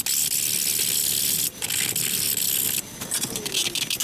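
A large metal file rasping along the edge of a 3D-printed plastic helmet, knocking down sharp edges. Two long strokes, then several short quick ones near the end.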